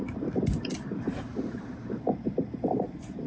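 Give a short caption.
Plastic Lego pieces being handled and pressed together: irregular small clicks and taps, with a few duller knocks on the tabletop.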